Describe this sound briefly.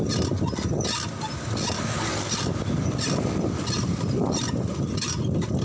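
Wind rushing and buffeting on a handlebar-mounted camera's microphone while riding a bicycle, with frequent irregular clicks and rattles from the bike jolting over the road.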